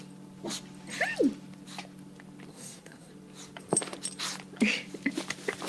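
Small dog excitedly squirming while being petted, with a run of short, quick breaths and rustling near the end. A woman's high, falling "Hi" comes about half a second in.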